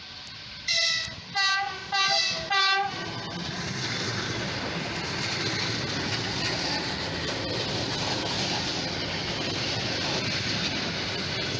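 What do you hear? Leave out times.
ЭП2Д (EP2D) electric train sounding its horn.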